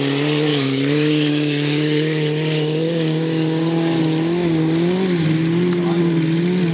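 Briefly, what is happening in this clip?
Several autocross race cars' engines running hard around a dirt track, their overlapping engine notes rising and falling as the drivers rev, lift and accelerate.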